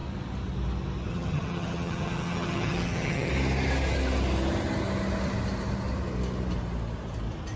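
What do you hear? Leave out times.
Road noise from inside a moving car: a steady low rumble of tyres and engine.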